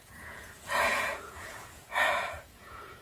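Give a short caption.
A woman breathing hard: short, quick breaths in a steady run.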